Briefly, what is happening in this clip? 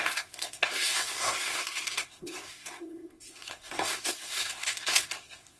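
Paper pages rustling and crinkling in scattered bursts as a journal signature is handled and sewn into its cover with needle and thread.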